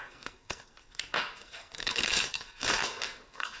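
A deck of tarot cards being shuffled and handled by hand: a run of soft clicks and card snaps, with two longer riffling rustles about two seconds in and just before three seconds.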